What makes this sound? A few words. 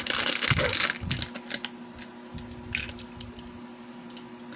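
plastic bag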